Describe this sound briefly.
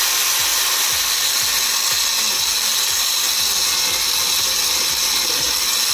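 Electric countertop blender running at speed, puréeing chopped tomatoes, peppers and onions.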